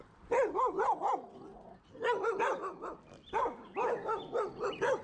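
Dogs barking at a passing cyclist, in three quick runs of sharp barks.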